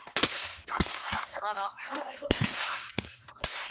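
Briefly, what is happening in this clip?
Handheld roman candle tubes firing into the night sky.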